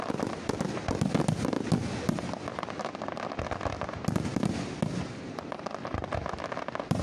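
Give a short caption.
Aerial fireworks display: shells bursting in the sky one after another, a dense run of bangs in quick succession with no real pause.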